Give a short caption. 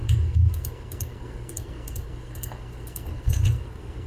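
Computer mouse clicking at irregular intervals, with dull low thumps between and under the clicks.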